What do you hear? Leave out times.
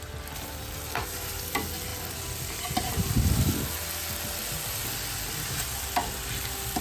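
Basmati rice frying in oil with browned onions in a large pot, sizzling steadily while a spoon stirs it, with scattered scrapes and knocks of the spoon against the pot. This is the rice being toasted before water is added for pulao.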